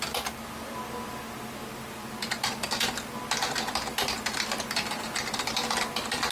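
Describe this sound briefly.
Computer keyboard being typed on: irregular runs of keystroke clicks, with a couple of short pauses. A faint steady hum runs underneath.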